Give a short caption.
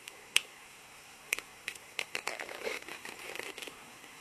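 Hands handling a small plastic toy sign piece while pressing and smoothing a sticker onto it: scattered light clicks, taps and short scrapes.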